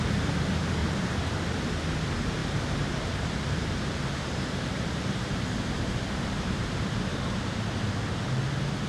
A windy day at Milford Park off of Hicks Road. There was hardly anyone there, so the majority of the sounds come from the wind in the trees and human activity from the surrounding area. Birds can also be heard. This is an intact section of the full recording, which suffered from microphone overload due to strong wind gusts. This audio was captured from the top of the car.
[Tascam Dr-100mkiii & Primo EM-272 omni mics]